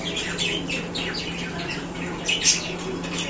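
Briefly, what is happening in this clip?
Budgerigars chirping and chattering, many short high calls scattered throughout, over a steady low hum.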